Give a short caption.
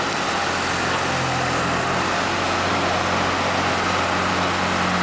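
Engine of a wheeled hydraulic log-grapple loader running steadily as the machine drives and works its boom, the note shifting slightly from moment to moment.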